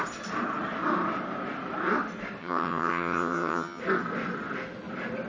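Dogs playing tug of war over a cloth, with repeated short bursts of dog vocalizing, about one a second: play noises while pulling.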